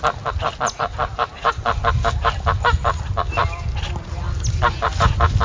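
Sebastopol geese honking in a rapid run of short calls, about five a second, breaking off briefly a little after three and a half seconds in and then starting up again.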